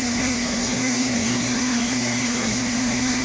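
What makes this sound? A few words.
Newton's cradle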